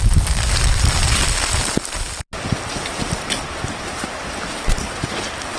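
Sleet pellets striking a jacket and backpack strap close to the microphone: a dense hiss of many small ticks. After a sudden break about two seconds in, a quieter run of scattered ticks.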